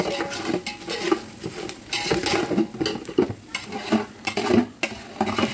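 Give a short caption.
Metal slotted skimmer scraping and knocking against a stainless steel pot while gond (edible gum) fries and puffs in hot ghee with a sizzle underneath.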